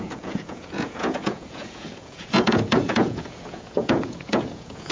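Sharp knocks and slaps from unhooking and handling a largemouth bass in a boat, loudest in a quick cluster about two and a half seconds in, then two or three single knocks.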